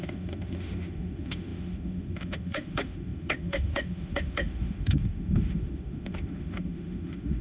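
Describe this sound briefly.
Pliers working thin wire against a PVC pipe rim.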